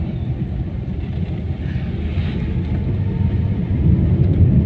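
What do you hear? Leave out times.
Steady low rumble of engine and tyres inside the cabin of a moving Daihatsu Ayla, a small car with a 1.2-litre DOHC inline-four and four-speed automatic.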